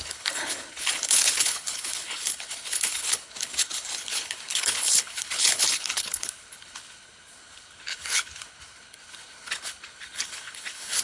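Leaves and twigs rustling and crackling as they are handled, in irregular short bursts with brief pauses.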